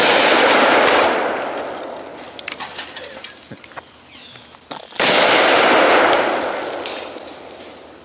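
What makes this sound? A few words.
revolver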